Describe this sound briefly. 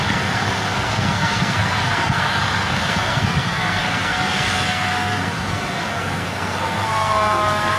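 Dump truck engines running steadily as the trucks drive across a dirt site, a continuous low rumble. Short high tones come and go over it.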